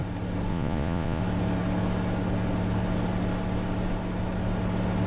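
A vehicle engine idling steadily as a low, even hum under a hiss of wind. It cuts off abruptly near the end.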